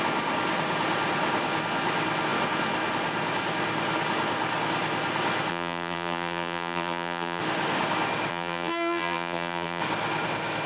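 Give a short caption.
Ogoya Railway DC121 diesel locomotive heard from inside its cab, its engine running steadily as it hauls its train.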